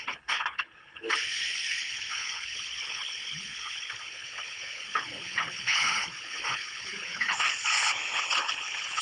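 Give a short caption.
Metal clinks and ratchet-like clicks of tools and fittings on a tyre-retreading rim and mould.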